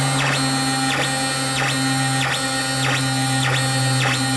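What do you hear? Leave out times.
LulzBot TAZ 3D printer printing, its stepper motors whining in several steady tones that shift as the print head moves across the bed.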